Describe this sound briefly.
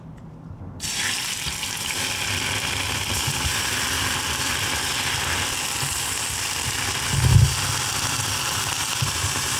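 Kitchen knife cutting through tofu onto a wooden cutting board: a run of repeated sharp knocks.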